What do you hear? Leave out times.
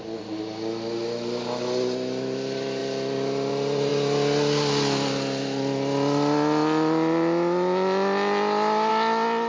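Motorcycle engine pulling hard under acceleration.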